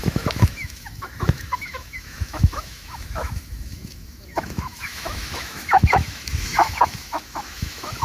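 Young Brahma chickens clucking, with short calls scattered throughout and a louder cluster about five and a half seconds in. There are a few low thumps between the calls.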